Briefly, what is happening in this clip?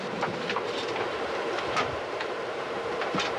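Passenger train running at speed, heard from inside the carriage: a steady rumble with irregular clicks and rattles from the wheels and coachwork.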